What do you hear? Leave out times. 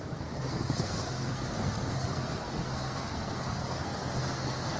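Wind buffeting the microphone over the wash of sea waves, a steady rushing noise that swells and eases.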